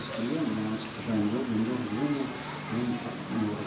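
Small birds chirping: repeated short, high chirps, faint against a low background of other low calls or voices.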